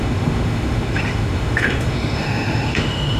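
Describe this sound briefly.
Liquid seasonings being poured and dripped into a small glass bowl.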